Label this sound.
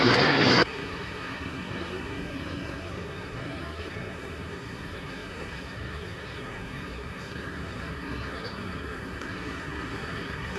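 construction site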